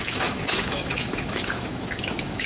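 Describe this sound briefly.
Close-up eating sounds of people eating with their hands: chewing, lip smacks and scattered sharp little clicks at an irregular pace.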